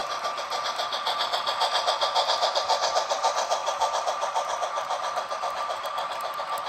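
HO scale model steam locomotive running past on its track with a quick, even pulsing beat over a steady high hum. The beat is loudest about two to three seconds in and eases as the passenger car rolls by.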